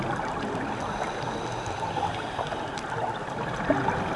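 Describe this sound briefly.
Underwater sound picked up by a GoPro through its waterproof housing: a muffled, even rushing hiss of water with scattered faint clicks.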